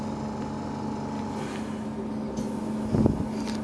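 Steady machine hum holding a low and a higher tone, with a brief low thump about three seconds in.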